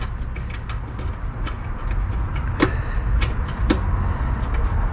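Irregular light clicks and taps from hands working on parts deep in a car's engine bay, a few sharper ones about three and four seconds in, over a steady low hum.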